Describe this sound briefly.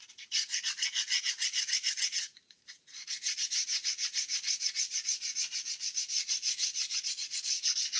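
A hard, lightly oiled honing stone rubbed quickly back and forth across the cast-iron bell-housing flange of a Studebaker V8 block.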